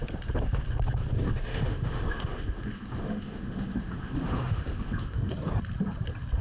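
Underwater sound as heard by a camera in its waterproof housing: a muffled low rumble of moving water with many scattered faint clicks and crackles.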